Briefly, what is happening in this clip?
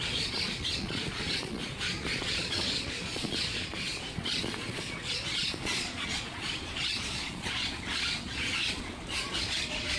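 Parrots squawking over and over in the trees, harsh shrill calls overlapping from several birds.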